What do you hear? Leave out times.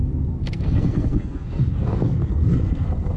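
Wind rumbling steadily on the microphone, with scattered sharp clacks and knocks of fishing rods and footsteps on loose rocks.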